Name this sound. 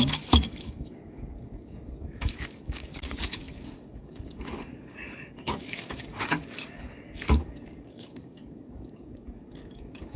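hand saw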